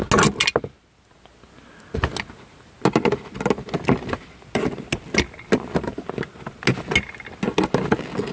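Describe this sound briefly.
Plastic model parts being clipped off a plastic runner with side cutters: sharp, irregular clicks and snaps, with plastic rattling and handling noise in between.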